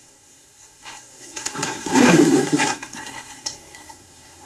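Light clicks and rustling as multimeter probe tips and test leads are handled and tapped against a bench power supply's banana-jack terminals during a continuity check between the outputs and the earth terminal. The handling is loudest about two seconds in. A faint low hum comes in over the second half.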